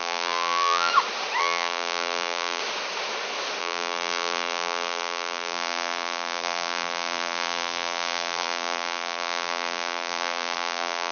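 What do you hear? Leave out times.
River water rushing steadily over shallow whitewater rapids.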